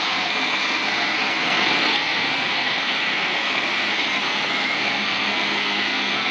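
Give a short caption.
Embraer E190-E2 airliner's Pratt & Whitney PW1900G geared turbofan engines running at taxi power as the jet taxies past: a steady, loud rush with a thin high whine.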